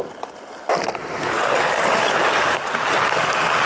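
Skateboard wheels rolling on rough asphalt, a steady gritty rolling noise that grows louder. A sharp clack of the board comes about a second in.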